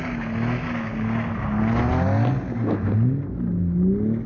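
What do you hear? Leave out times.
Car engine revving up and down over and over on snow.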